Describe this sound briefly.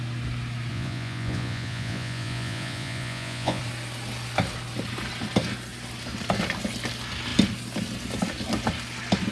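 Frozen broccoli and carrots sizzling in an electric wok while a utensil stirs them, scraping and knocking against the pan.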